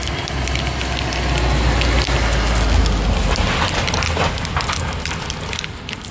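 A motor vehicle passing on the road, its low rumble swelling to a peak about two and a half seconds in and then fading, with many small clicks and crackles over it.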